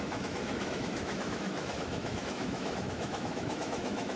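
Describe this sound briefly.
Two-cylinder BR Standard Class 7 'Britannia' Pacific steam locomotive 70013 'Oliver Cromwell' working hard up a steep bank with nine coaches. Its exhaust is heard from an open carriage window together with wheel noise and rushing air.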